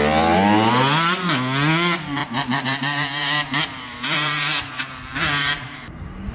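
Suzuki two-stroke dirt bike revving and pulling away, its pitch climbing and dropping through several gear changes. Near the end it turns choppy on and off the throttle and gets fainter as the bike rides off.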